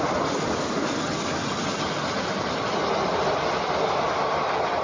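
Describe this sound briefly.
SBB Re 620 (Re 6/6) six-axle electric locomotive running light past on its own.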